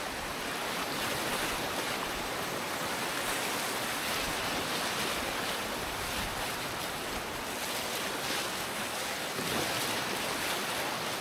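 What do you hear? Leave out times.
Whitewater river rapids rushing loudly and steadily around an inflatable packraft, heard from on board as it is paddled through continuous rocky rapids.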